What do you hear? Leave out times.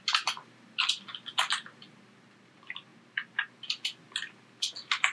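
Computer keyboard typing: quick clusters of sharp keystroke clicks with short pauses between them as a line of code is written.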